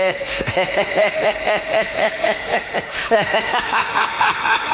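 A man speaking in tongues: a fast, even run of short repeated syllables, about six a second, at a fairly steady pitch.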